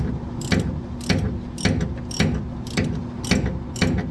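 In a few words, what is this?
ratchet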